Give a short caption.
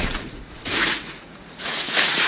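Gloved hands digging and scooping snow.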